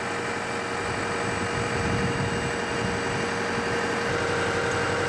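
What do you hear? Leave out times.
Tractor engine running steadily beside a tractor-mounted post driver, with scattered knocks of a hammer on a wooden fence post.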